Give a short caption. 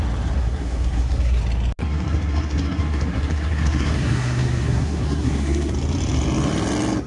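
V8-powered hot rods and custom pickups rumbling at low speed as they cruise slowly past.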